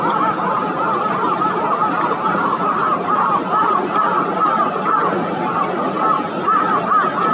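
A flock of waterfowl honking: a steady chorus of short, overlapping calls several times a second, with a few louder calls near the end.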